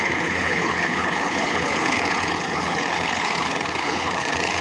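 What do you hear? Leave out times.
Several go-kart engines running together as a pack of karts laps the track, a steady mixed engine drone.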